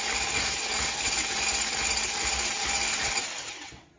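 Handheld electric whisk running steadily as it beats cake batter in a plastic bowl, with a motor whine, then winding down and stopping near the end, followed by a single click.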